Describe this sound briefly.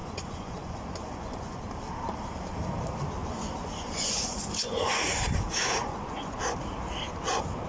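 A man breathing hard, an hour into non-stop burpees with press-ups. Scattered thuds and scuffs come from his body dropping to the ground and jumping up.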